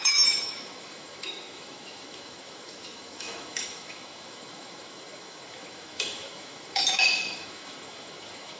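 Steel spanners and nuts clinking against each other and the engine block while head studs are fitted: a sharp ringing clink just after the start, a few light taps, then another cluster of clinks about 7 seconds in.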